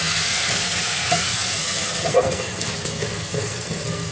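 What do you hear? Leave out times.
Bell pepper and eggplant pieces topped with minced fish frying in oil in an uncovered pan, sizzling steadily.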